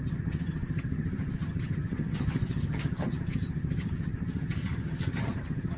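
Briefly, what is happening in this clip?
A small engine running steadily at idle, a low, even, fast-pulsing hum, with scattered light clicks over it.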